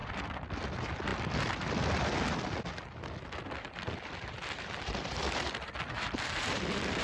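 Strong wind blasting across the microphone in gusts, with crackling and rubbing from fingers fumbling the camera as it is nearly dropped.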